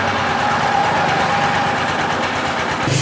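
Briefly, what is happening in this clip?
An engine running steadily at idle.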